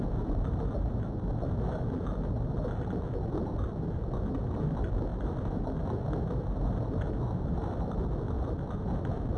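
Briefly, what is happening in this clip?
A steady low rumbling noise, with a few faint clicks now and then.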